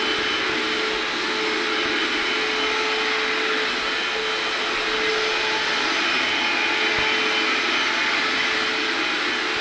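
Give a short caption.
Hair dryer blowing continuously, mixed with a vacuum cleaner running in the background: a steady rush of air with a constant motor tone, unchanging throughout.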